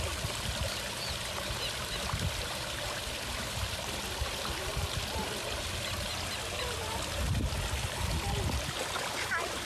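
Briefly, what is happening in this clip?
Steady rush of water from a small waterfall spilling into a garden pond.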